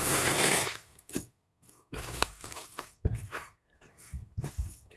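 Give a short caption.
A cardboard shipping carton being opened by hand: packing tape ripped away and cardboard and plastic wrapping crinkling, in a run of short scrapes and rips.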